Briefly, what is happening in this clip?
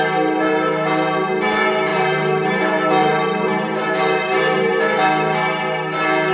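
Partial peal of several swinging church bells ringing together: overlapping strikes in an uneven rhythm over low, long-sustained tones.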